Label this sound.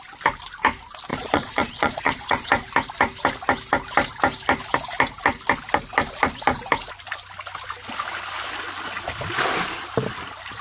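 cleaver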